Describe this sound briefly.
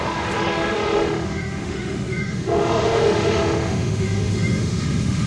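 Norfolk Southern diesel freight locomotive sounding its multi-note air horn in long blasts with short breaks, over the rumble of the diesel engines and wheels. The train grows louder as it approaches and draws alongside.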